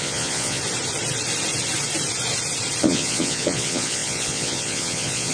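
Steady sizzling hiss of chicken and shrimp cooking in sauce in a wok, stirred with a silicone spatula.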